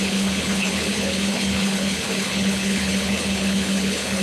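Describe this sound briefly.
Steady electrical hum with hiss from a National four-head VHS VCR playing back a tape, together with the TV it feeds.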